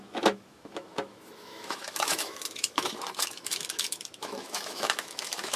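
Handling noise from unpacking a military ration: a couple of light clicks as a small plastic tub is set down, then packets rustling and crinkling as hands rummage inside a cardboard box, a busy scatter of small crackles and taps.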